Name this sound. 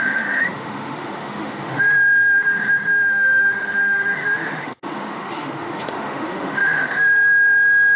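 whistle tone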